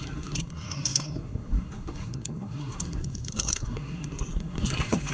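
A boat's engine running steadily at idle, a low hum, with scattered knocks and clicks on top, the loudest near the start, about one and a half seconds in and about four and a half seconds in.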